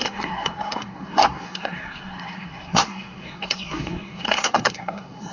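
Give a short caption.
Scattered sharp plastic clicks and light rattles of a new distributor cap and its spark plug wires being handled and seated on the distributor.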